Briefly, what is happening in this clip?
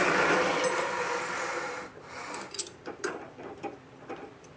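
Vertical milling machine spindle running a boring head that cuts down the welded aluminium exhaust spigot of a Harley-Davidson panhead cylinder head, a steady machining noise.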